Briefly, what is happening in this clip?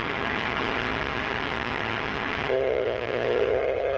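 East Broad Top 2-8-2 steam locomotive No. 16 working its train, a steady rushing roar with slow swells.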